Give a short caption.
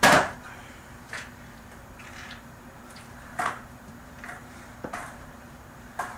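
Skateboard rolling over carpet.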